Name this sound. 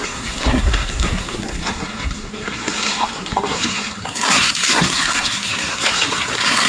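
lapping water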